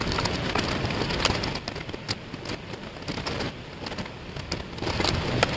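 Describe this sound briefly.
Thin laser-cut plywood jigsaw pieces clattering and rustling on a table as hands sift and push through them.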